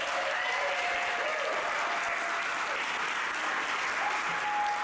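Audience applauding steadily, a dense clapping that starts at once as the honoree's name is announced.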